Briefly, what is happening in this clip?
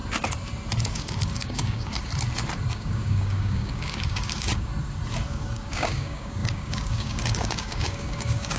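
Foil Pokémon card booster pack wrappers crinkling and tearing open, an irregular run of crackles and rustles throughout.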